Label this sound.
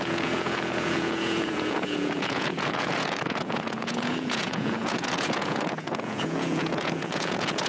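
jeep engine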